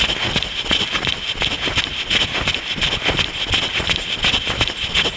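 A runner's footfalls in a steady rhythm, about three strides a second, over a constant background hiss.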